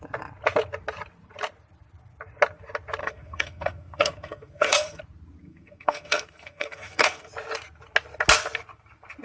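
Sharp plastic clicks and knocks, with small rattles between them, as an electric fuel pump is pushed and seated into its plastic fuel-pump module housing. Three loud clicks come about five, seven and eight and a half seconds in.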